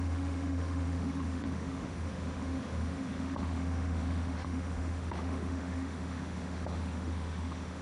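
Tennis balls being struck on a hard court at a distance: a handful of sharp pocks, irregularly spaced a second or so apart, over a steady low hum.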